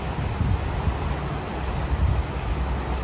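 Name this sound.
rain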